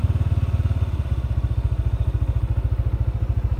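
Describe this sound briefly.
Motorcycle riding along a road: a steady engine and road noise under heavy wind rumble on the microphone.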